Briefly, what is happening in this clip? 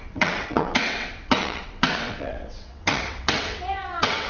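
Hammers driving nails into the wooden boards of a birdhouse kit.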